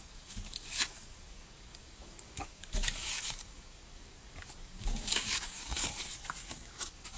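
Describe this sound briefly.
Small paper cards being handled: short bursts of rustling and sliding paper with light taps and clicks, coming and going.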